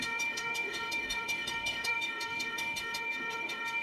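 Level-crossing warning bell ringing fast and evenly, about seven strokes a second, over a steady ringing tone.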